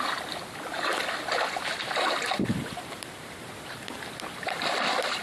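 A hooked fish splashing and thrashing at the surface of a river while being played on a rod, in several short bursts of splashing. A few sharp clicks come through in the second half.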